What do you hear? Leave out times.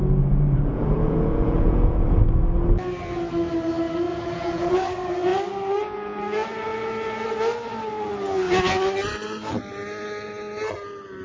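Car engine revving up and down hard during a burnout, with the spinning tyres squealing.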